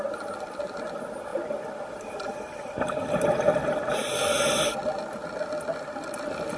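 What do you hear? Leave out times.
Scuba diver breathing through a regulator at depth.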